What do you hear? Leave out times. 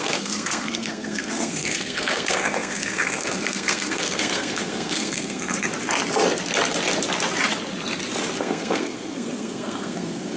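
Rustling and crinkling of paper and plastic with scattered light clicks and clatter of utensils and plates, as people eat at tables in a small room.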